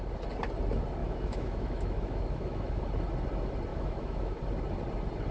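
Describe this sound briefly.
Steady low rumble of an idling truck engine, heard inside a semi-truck cab.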